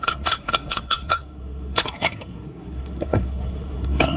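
Ceramic bowls clinking in a quick run of small clicks as white granules are tipped and tapped out of a small bowl into a larger one, followed by a few scattered clinks.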